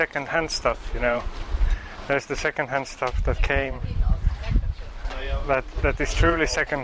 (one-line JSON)
{"title": "Baltijaam Market -Andres discuss second hand products", "date": "2008-04-21 12:31:00", "description": "conversation with Andres Kurg about history and trajectory of Baltijaam market", "latitude": "59.44", "longitude": "24.74", "altitude": "18", "timezone": "Europe/Tallinn"}